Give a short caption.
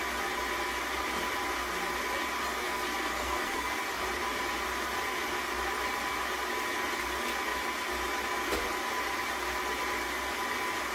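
Electric stand mixer running at a steady speed, its motor humming with a steady whine as the beater works through a bowl of boiled potatoes and butter.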